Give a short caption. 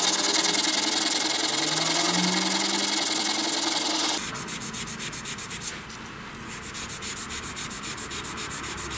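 Sandpaper rubbed rapidly back and forth over a wet brass hammer head: a steady, high, scratchy rasp.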